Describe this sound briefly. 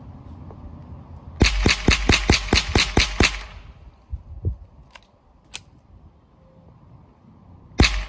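Marlin Model 60 semi-automatic .22 rifle firing .22 Long Rifle rounds.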